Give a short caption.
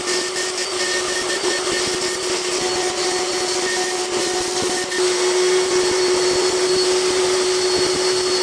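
Angle grinder with a sanding disc running steadily while an elm hammer handle is pressed against it and shaped, a steady motor tone under the hiss of abrasive on wood.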